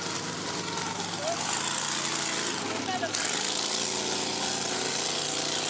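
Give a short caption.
Big-tyred mud trucks' engines running steadily.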